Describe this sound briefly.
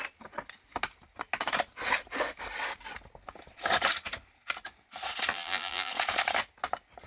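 Metal parts of a 1964 Homelite XL-100 saw's starter and fan housing being handled and scraped while it is taken apart.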